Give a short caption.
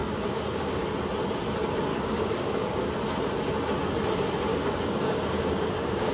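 STYLECNC STM1000-S4 CNC wood sanding machine running, its sanding rollers spinning with a steady mechanical hum.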